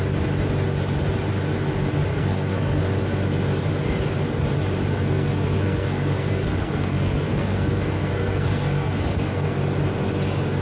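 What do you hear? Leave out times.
A steady low mechanical hum with a constant drone, like a motor running.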